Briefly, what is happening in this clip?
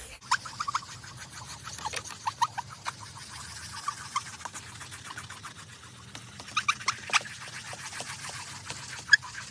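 A 3000-grit sanding pad scrubbing quickly back and forth over a wet plastic headlight lens to cut away its dull, clouded surface. The rubbing comes in two long spells with a quieter pause between them.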